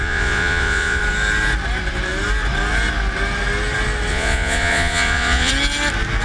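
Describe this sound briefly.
Racing snowmobile engine running hard at high revs. Its whine glides up and down as the throttle is worked.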